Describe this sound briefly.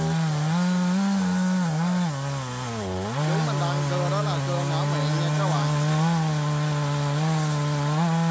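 Two-stroke GZ4350 chainsaw cutting into the trunk of a very hard cây cầy (wild almond) tree, its engine pitch dipping and recovering over and over as the chain bites.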